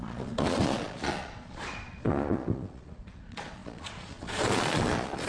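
Cardboard packaging being handled and pulled apart: a sharp thud about half a second in, another a second and a half later, then a longer scraping rustle of cardboard sheets near the end.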